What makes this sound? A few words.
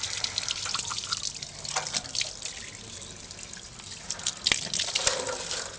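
running water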